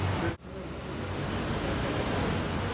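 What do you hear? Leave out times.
City street traffic noise with a steady low vehicle engine hum.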